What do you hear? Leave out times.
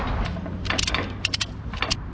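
Ratchet tie-down strap being worked to secure a load.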